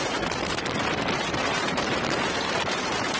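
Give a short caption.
Loud, steady rush of wind buffeting the action camera's microphone during a skydive.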